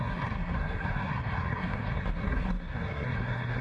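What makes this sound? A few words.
motorcycle engine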